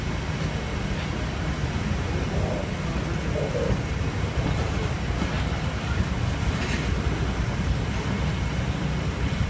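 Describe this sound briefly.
Freight train's boxcars and tank cars rolling past close by: a steady low rumble of wheels on rail.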